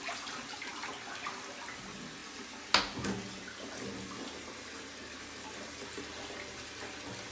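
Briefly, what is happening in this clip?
Bathwater sloshing and lightly splashing as hands move through it in a bathtub.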